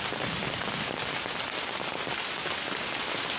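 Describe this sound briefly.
Steady rain falling in the forest, with many close drops ticking on leaves and ground.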